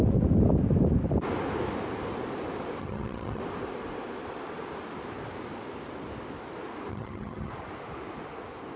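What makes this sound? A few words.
ocean waves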